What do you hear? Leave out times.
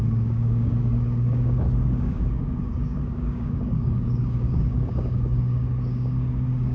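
BMW 335i's turbocharged inline-six engine running as the car drives, a steady low drone over road rumble that swells and eases off several times. The engine is boosting properly again, which the owner puts down to a boost pipe now fully seated.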